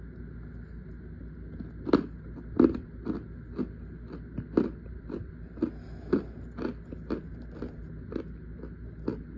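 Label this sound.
cornstarch chewing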